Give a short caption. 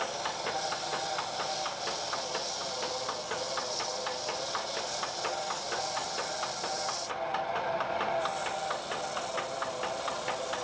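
Fine sandpaper hissing against a wooden mallet head spinning on a foot-powered treadle lathe.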